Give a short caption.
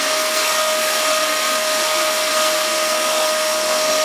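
Vacuum cleaner running with a steady whine, its bare hose drawing suction over a cat's fur.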